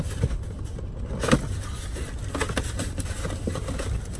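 A cardboard box being handled inside a car, giving a string of small rustles, scrapes and clicks, with one sharper knock about a second in. Under it runs a steady low rumble.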